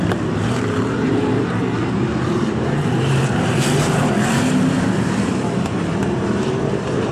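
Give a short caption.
A pack of BriSCA F1 stock cars' big V8 engines racing round the oval, several engine notes overlapping and constantly rising and falling as the drivers rev along the straights and lift for the bends.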